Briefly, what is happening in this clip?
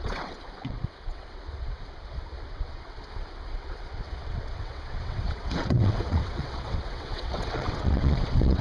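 Shallow river riffles rushing and splashing around a kayak, with wind buffeting the microphone.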